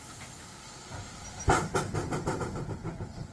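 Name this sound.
steam locomotive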